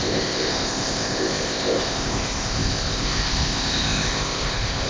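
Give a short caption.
Kranzle 1122TST pressure washer's high-pressure water jet rinsing a car.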